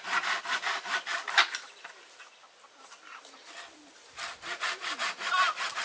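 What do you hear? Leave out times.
Wood being sawn by hand: a few sharp knocks on wood.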